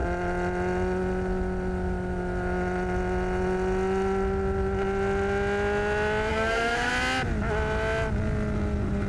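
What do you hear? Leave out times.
Kawasaki Z1000's inline-four engine running loud through a MIVV Double Gun exhaust, whose short silencers hold only simple dB-killer constrictions, heard from the bike at road speed. The engine note holds steady and climbs slowly in pitch, with a few abrupt jumps and dips.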